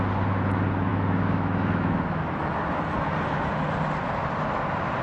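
Low engine hum of a passing vehicle, fading about two seconds in with a slight drop in pitch, over a steady background hiss.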